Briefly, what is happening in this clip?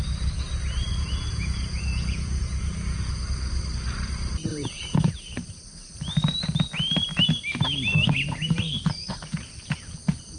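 Outdoor ambience: a steady high insect drone with short groups of bird chirps over a low rumble.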